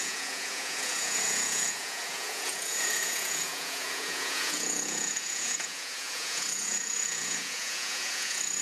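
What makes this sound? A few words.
jackhammer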